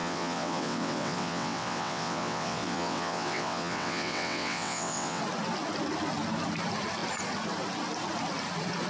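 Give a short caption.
Shallow stream trickling steadily, with a few short high chirps now and then.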